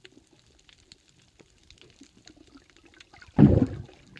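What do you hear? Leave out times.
Muffled underwater water noise picked up through a phone's waterproof case.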